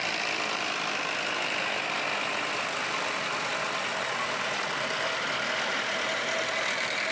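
Vintage tractor engines running steadily as the tractors drive slowly past one after another, close by.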